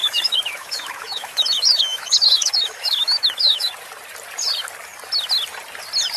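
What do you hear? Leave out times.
Kecial kuning (yellow white-eyes) giving rapid, busy 'ciak-ciak' chattering calls in repeated bursts of quick, sharp, falling notes, over the steady sound of running water.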